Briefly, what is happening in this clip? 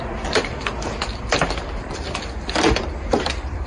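Footsteps on a wooden boardwalk deck.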